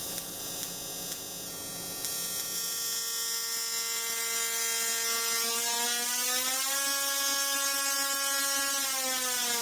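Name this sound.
Tesla coil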